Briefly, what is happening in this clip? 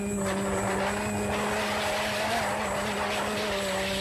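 Multirotor drone's motors and propellers, heard from the drone's own camera.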